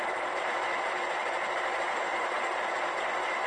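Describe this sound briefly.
An HO scale model locomotive's sound decoder playing a steady diesel engine idle through its small onboard speaker, giving a thin, buzzy drone.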